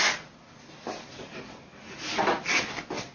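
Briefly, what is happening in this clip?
A few short rubbing and scraping noises with small knocks.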